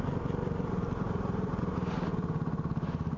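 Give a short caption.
KTM RC390's single-cylinder engine running steadily under the riders with an even pulsing beat.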